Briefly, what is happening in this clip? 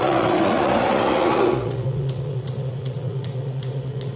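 CNC router's axis motors jogging the spindle head to the workpiece zero point.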